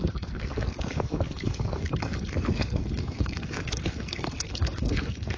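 Water poured from a plastic bottle into a crab burrow in wet sand, splashing and bubbling in the hole, with wind rumbling on the microphone.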